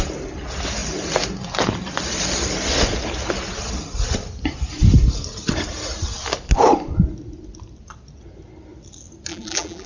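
Leaves and twigs rustling and crackling as someone pushes through bankside bushes, brushing close against the microphone, with scattered clicks and a few dull knocks. Most of it dies away about seven seconds in, leaving a sharp click near the end.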